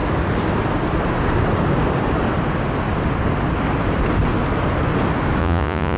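Steady wind noise on the microphone with ocean water washing around a kayak.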